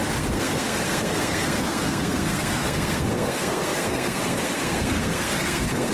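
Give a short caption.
A rain-swollen waterfall, muddy floodwater rushing steadily down over rocks, with wind on the microphone.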